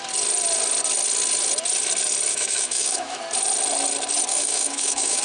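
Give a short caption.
Hand file rasping in steady strokes on a workpiece clamped in a bench vise, with a few short pauses.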